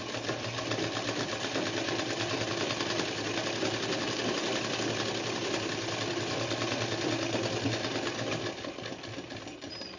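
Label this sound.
sewing machine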